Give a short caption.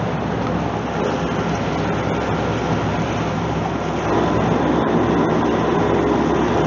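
Sportfishing boat's engines running with a steady low hum under water rushing along the hull.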